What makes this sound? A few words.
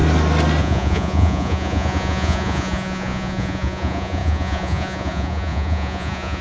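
tractor engine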